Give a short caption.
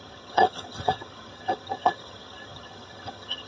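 Handling noise from a stainless steel vacuum tumbler being turned in the hand close to the microphone: a series of irregular knocks and rubs.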